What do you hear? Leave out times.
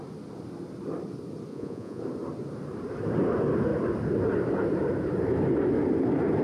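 An aircraft flying over.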